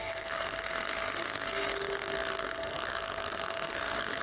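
MIG/MAG welding arc crackling and hissing steadily as the root pass is laid over a tack's start-stop on a steel pipe branch joint, at turned-down power, with a steady thin whine underneath.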